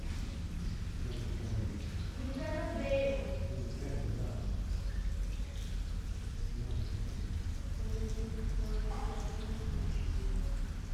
inner yard window, Piazza Cornelia Romana, Trieste, Italy - phone call